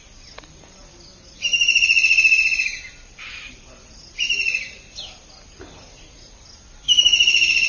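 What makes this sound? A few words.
kingfisher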